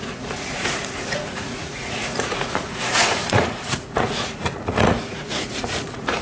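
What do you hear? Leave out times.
Hands rubbing a dry cure of salt, sugar and ground spices into a slab of raw pork belly in a baking dish, with a gritty scraping of the rub and several separate knocks as the meat and hands bump the dish. A steady low hum runs underneath.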